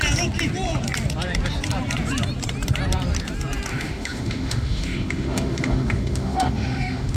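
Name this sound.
voices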